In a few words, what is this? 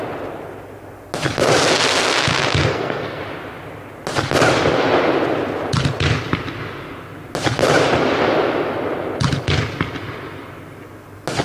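fireworks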